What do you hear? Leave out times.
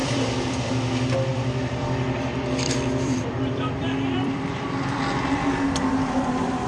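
Race car's engine idling steadily, heard from inside the cockpit.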